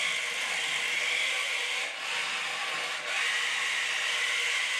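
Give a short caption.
Maisto Tech RC McLaren P1 toy car driving over a hardwood floor: its small electric motor and gears whir, with its wheels rubbing on the wood.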